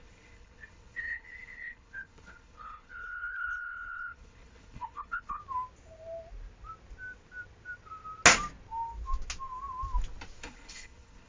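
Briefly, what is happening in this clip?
A man whistling a wandering tune of held and sliding notes, broken now and then by sharp knocks and clicks of dishes and kitchen utensils.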